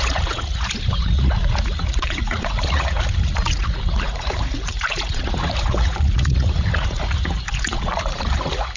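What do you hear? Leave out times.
A flock of birds calling repeatedly over the steady low rush of water and wind as a kayak moves along a calm canal.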